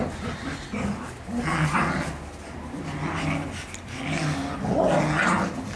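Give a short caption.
Dogs growling in play while tugging at a toy.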